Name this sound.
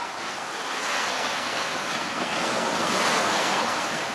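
waves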